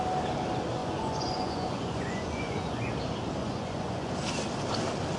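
Outdoor pondside ambience: a steady rush of wind, with birds whistling and chirping throughout. A few sharp clicks come near the end as fishing tackle is handled.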